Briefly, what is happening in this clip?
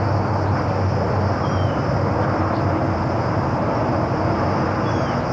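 Outdoor ambience: a steady hiss with a low rumble under it and a constant high-pitched whine, with three faint, short falling chirps from a small bird spread through it.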